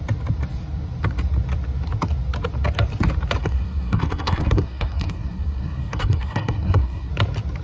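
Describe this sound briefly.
Laptop keyboard keys clicking in irregular bursts, over a steady low rumble.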